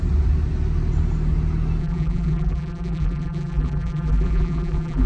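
Small car driving, heard from inside the cabin: a steady low rumble of engine and road, with an even engine drone through the middle.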